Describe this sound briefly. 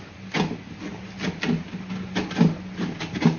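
Flesh being scraped and scooped out from inside a whole pumpkin, hollowing it.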